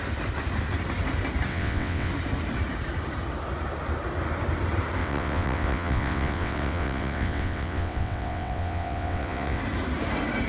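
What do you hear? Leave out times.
Freight train's tank cars rolling past at steady speed.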